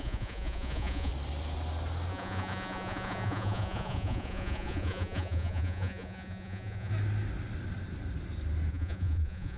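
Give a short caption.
Freight cars of a mixed freight train rolling past close by, wheels clattering and rumbling steadily over the rail joints.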